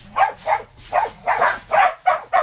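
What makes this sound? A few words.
dog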